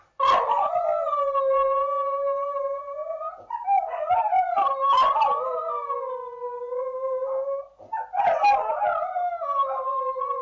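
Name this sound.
dog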